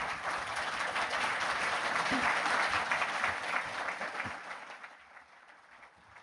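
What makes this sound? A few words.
applause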